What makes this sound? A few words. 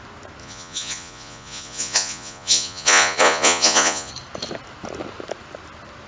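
Christmas ornament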